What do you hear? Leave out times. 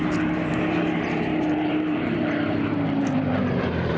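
Vintage single-engine piston propeller warplane flying a low display pass.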